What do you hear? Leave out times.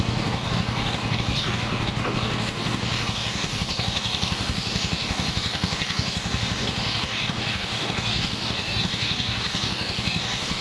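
Large 85 cm circular saw blade ripping sengon boards lengthwise, driven by a steadily running engine whose rapid even pulses underlie the whole cut.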